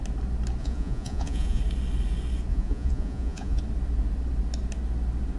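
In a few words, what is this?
background hum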